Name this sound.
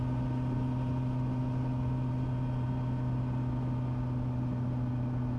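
motorcycle engine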